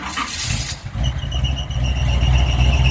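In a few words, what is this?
truck engine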